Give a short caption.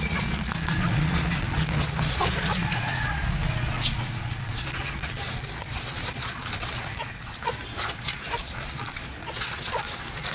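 Two-week-old puppies suckling at their mother dog's teats: a constant soft wet smacking and clicking, with a few faint squeaks.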